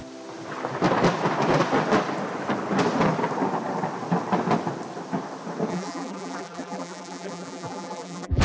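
Thunderstorm: heavy rain hissing with crackling thunder. About eight seconds in, a sudden loud, deep thunderclap breaks in.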